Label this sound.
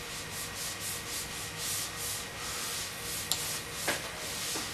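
whiteboard eraser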